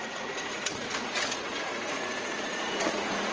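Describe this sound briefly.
Peterbilt automated side-loader garbage truck running while its hydraulic arm grabs and lifts a wheeled trash cart, with a faint high whine and scattered clanks.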